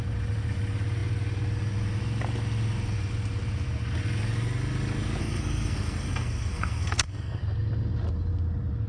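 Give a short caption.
A quad (ATV) engine running steadily under way over rough ground, with occasional sharp knocks and scrapes as the machine pushes through brush.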